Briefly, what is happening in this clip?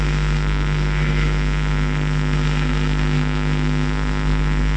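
Steady electrical mains hum, a low buzz made of several even tones, with a few faint ticks now and then.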